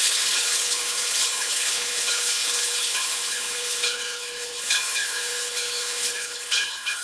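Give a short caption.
Frisco 2-10-0 steam locomotive No. 1630 hissing steam from its open cylinder cocks.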